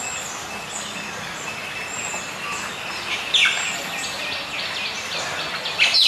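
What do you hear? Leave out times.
Birds chirping and calling over a steady outdoor background.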